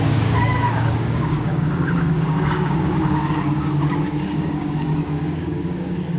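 A pack of small hatchback junior production race cars running together on a short oval, their engines making a steady drone, with brief tyre squeals as they corner.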